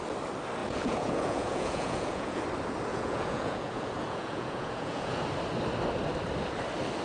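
Sea waves washing and breaking against a rocky shore, with wind buffeting the microphone. A short knock about a second in.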